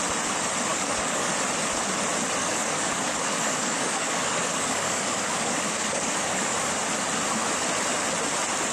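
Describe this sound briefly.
Shallow rocky creek flowing over small rapids, a steady, even water sound.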